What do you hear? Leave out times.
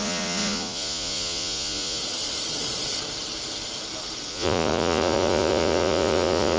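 A brief hum and a steady hiss from the machine.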